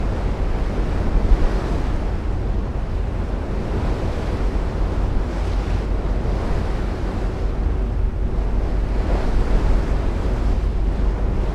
Sound effects > Other
250801 195708 PH Ship travelling in the seas
Ship travelling in the seas. (Take 1) I made this recording on a ferryboat travelling between Calapan city and Batangas city (Philippines), pointing the recorder to the bow of the ship. One can hear the sea waves on the hull, and the engine/machinery of the ship in the background. Recorded in August 2025 with a Zoom H5studio (built-in XY microphones). Fade in/out applied in Audacity.
ferry, field-recording, motorboat, ship, travelling, trip, water